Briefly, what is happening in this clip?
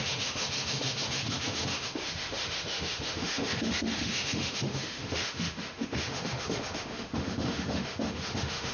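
Hands rubbing rough paper laid over an inked lino block to burnish the print onto it: a continuous dry rustle of quick back-and-forth strokes, some louder than the rest.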